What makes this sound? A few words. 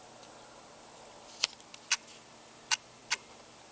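cat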